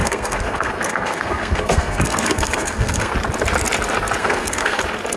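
Bicycle being ridden along a path, rattling with irregular sharp clicks over a low rumble of wind on the microphone.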